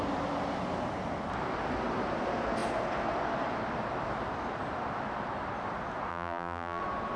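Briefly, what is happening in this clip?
Road traffic on a dual carriageway: lorries and cars passing close by, engine and tyre noise rising and falling.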